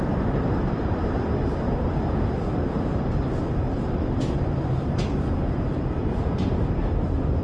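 Steady low rumble of heavy city vehicle traffic, with three brief sharp clicks in the second half.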